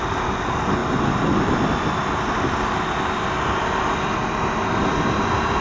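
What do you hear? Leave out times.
Wind rushing over a helmet-mounted microphone while riding a Triumph Tiger 800 XRt motorcycle, its three-cylinder engine running steadily beneath the rush of air.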